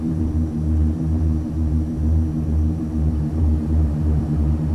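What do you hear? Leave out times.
Dash 8-100 turboprop engines and propellers heard from the cabin as a loud, evenly pulsing drone on final approach.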